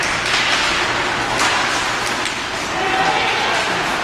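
Ice hockey play in a rink: a few sharp clacks of sticks and puck, near the start and again around one and a half to two and a half seconds in, over skate blades on ice and spectators' voices echoing in the arena.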